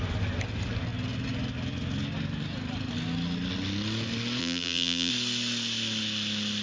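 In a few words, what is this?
tractor engine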